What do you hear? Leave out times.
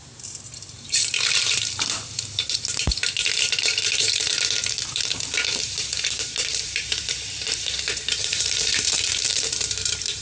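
Hot oil in an aluminium pot.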